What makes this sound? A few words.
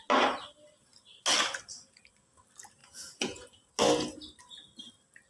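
spatula in wok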